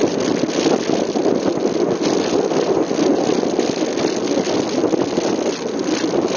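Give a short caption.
Bicycle riding along a paved road: a steady rumble of tyre and road noise with frequent small clicks and rattles, the shaking of a camera mounted on the moving bike.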